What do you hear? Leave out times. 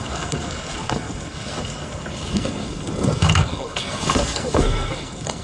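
Irregular knocks and clatters of gear being handled aboard a fishing kayak, over a steady bed of water noise around the hull.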